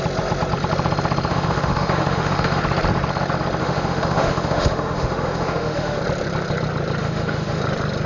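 Small motorcycle engine running steadily with a rapid even putter while the bike is ridden, with one sharp click about four and a half seconds in.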